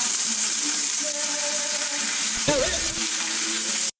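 Pork belly slices sizzling in a hot frying pan: a loud, steady frying hiss that breaks off briefly near the end.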